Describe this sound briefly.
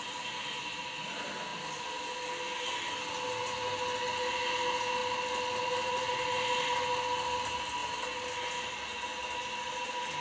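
Electric motor of a pulley-driven donkey water pump running steadily, with a constant whine over a mechanical hiss.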